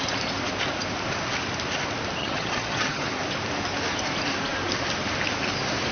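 Squid on a stick sizzling quietly over charcoal embers, a soft steady hiss with a few sharp crackles, one about half a second in and two near the end.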